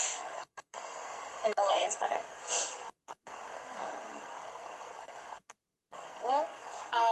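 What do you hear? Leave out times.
A woman's voice in short, broken bits of talk over a steady hiss, with the sound cutting out completely several times, as happens with a live-stream phone recording.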